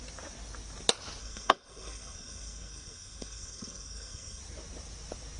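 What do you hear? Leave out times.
Sharp cracks of a cricket bat hitting the ball in the practice nets.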